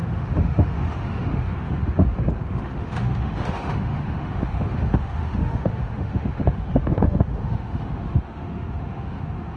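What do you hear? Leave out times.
Wind buffeting the microphone of a moving vehicle over the steady noise of road traffic, mostly motorcycles and cars.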